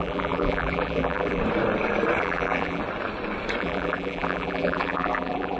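Electric mountain bike's fat tyres crunching over loose gravel, with small stones clicking and the bike rattling. Near the end the crunch eases as the tyres reach smooth pavement, and a steady whine comes in.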